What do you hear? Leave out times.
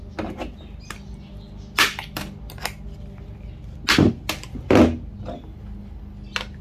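Irregular sharp snaps and clacks of side cutters chopping the metal pins off plastic power-pack plugs, with pieces and tools set down on a workbench.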